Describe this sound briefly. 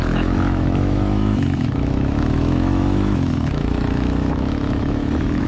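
ATV engine idling with an even pulse.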